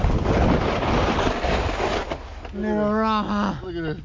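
Wind buffeting the microphone for about two seconds, then a man's voice calls out once in a drawn-out cry that rises and falls in pitch.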